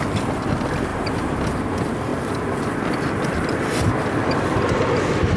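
Steady rolling noise from a moving hand-pulled rickshaw, with wind blowing on the microphone. There is a low thump about four seconds in and two louder ones near the end.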